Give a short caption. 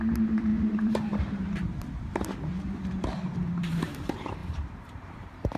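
Tennis rally on a clay court.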